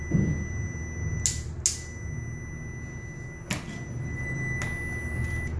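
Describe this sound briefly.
Scattered clicks, knocks and rustles of gloved hands handling a motorcycle's plastic body panels, wiring connectors and tools.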